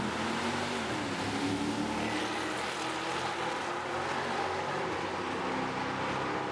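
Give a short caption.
Two Chevrolet Camaros launching in a drag race.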